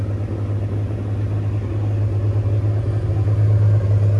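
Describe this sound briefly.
Unlimited super stock pulling tractor's diesel engine starting.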